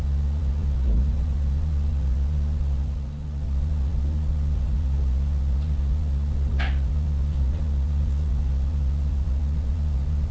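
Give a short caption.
Steady low electrical hum with a couple of faint clicks.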